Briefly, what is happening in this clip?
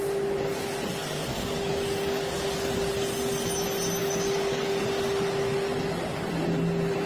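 SUDIAO wood door CNC sizing machine running, with its machining head travelling along the bed: a steady whirring hum with one constant tone over a rushing noise.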